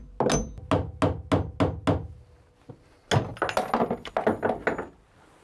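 Hammer blows on a rusted steel steering arm clamped to a sailboat's rudder stock, each with a short metallic ring, to drive off the seized arm. About eight blows at roughly three a second, a pause of about a second, then a quicker run of about eight more.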